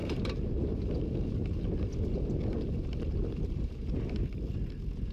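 Wind rumbling on the microphone of a GoPro riding on a mountain bike at speed down a dirt trail, mixed with tyre noise and scattered clicks and rattles from the bike.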